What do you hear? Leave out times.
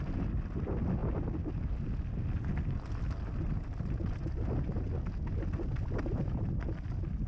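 Heavy wind rumble on a helmet camera's microphone while a Coluer Poison hardtail mountain bike rolls down a loose, rocky trail, with irregular clatters of the tyres over stones.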